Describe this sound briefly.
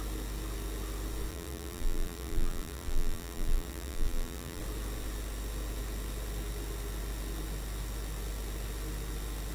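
Steady low electrical hum and hiss on the recording.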